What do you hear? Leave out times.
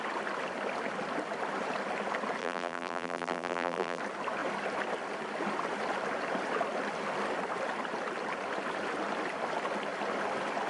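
Small, shallow, clear stream running over rocks, a steady rush of water heard close to the surface.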